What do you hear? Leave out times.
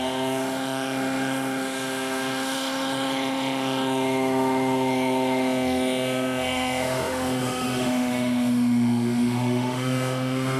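Holden VN Commodore's Buick V6 held at high revs through a burnout, a steady high engine note over the hiss of spinning tyres, dipping briefly a few times.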